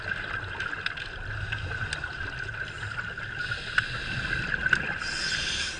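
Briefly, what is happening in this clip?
Underwater sound of a scuba diver's regulator.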